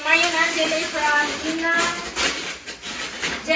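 High-pitched voices talking indistinctly, with no clear words.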